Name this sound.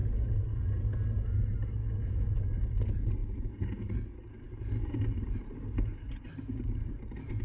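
wind noise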